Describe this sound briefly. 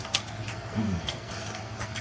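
Close-up chewing of a crunchy hard-shell taco: wet mouth clicks and crunches.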